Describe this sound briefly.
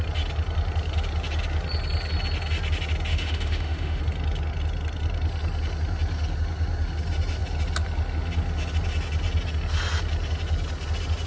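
Freight train rolling past close by, its boxcars and tank cars running on the rails with a steady heavy rumble and a few faint clicks.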